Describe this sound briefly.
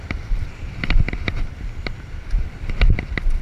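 Footsteps on the concrete and stone of a harbor breakwall, over wind buffeting the microphone and lake water washing against the rocks.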